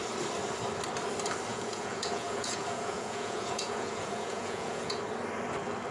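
Onion-tomato masala with ginger-garlic paste sizzling in oil in a pressure cooker pot while a steel slotted spatula stirs it, clinking against the metal pot a few times.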